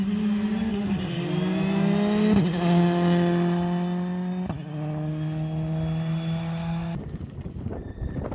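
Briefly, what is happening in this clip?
Rally car engine at high revs, its note climbing as it accelerates.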